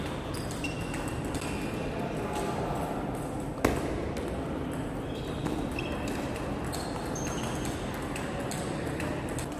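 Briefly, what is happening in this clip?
Table tennis rally: the ball clicking back and forth off the rackets and table, echoing in a large sports hall.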